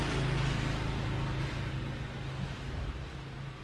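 A steady low motor hum with a rushing noise, fading slowly toward the end.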